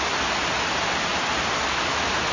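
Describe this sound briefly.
Steady rain falling on foliage: an even, unbroken hiss with no separate drops, thunder or other events standing out.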